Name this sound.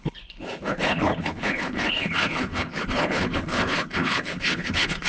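scraping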